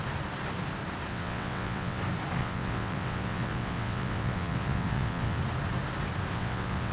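Heavy rain on a moving car, heard from inside the cabin: a steady hiss of rain on the windshield and roof over the low, even rumble of the car driving on the wet road.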